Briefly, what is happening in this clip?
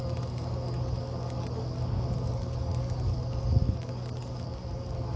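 Truck-mounted borewell drilling rig running steadily with a low hum.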